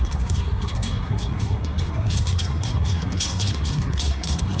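Light metallic clicking and rattling as the metal whip of an MFJ magnetic-mount antenna is handled and fitted into its fiberglass section, the clicks coming thicker from about halfway through, over a steady low rumble.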